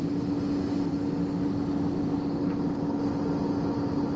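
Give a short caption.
Steady cabin noise of a jet airliner in cruise, heard from a window seat over the wing: an even roar of engines and rushing air with a steady low hum running through it.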